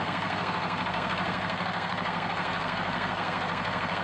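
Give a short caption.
Detroit Diesel two-stroke V engine of a water-well drilling rig running steadily with its valve covers off and the rocker gear exposed, while its valves are checked as the cause of the engine running poorly.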